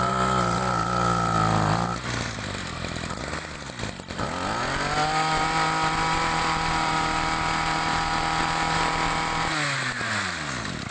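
Small two-stroke brush cutter engine running steadily, cutting back about two and a half seconds in, then revving up to a steady high speed for about four seconds and winding down again about nine and a half seconds in.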